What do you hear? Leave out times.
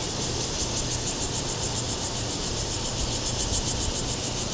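A steady, high-pitched insect chorus with a fast pulsing texture.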